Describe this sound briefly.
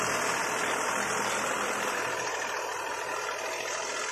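Deutz-Fahr Agrolux 50 tractor's diesel engine working steadily under load while driving a Shaktiman rotavator through the PTO in third gear low, the load pulling its RPM down, with the rotavator churning soil.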